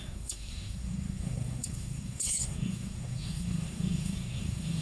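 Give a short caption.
Sharp clicks and clinks of small metal tools being handled.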